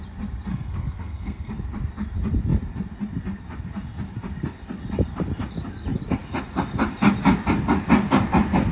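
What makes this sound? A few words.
steam locomotive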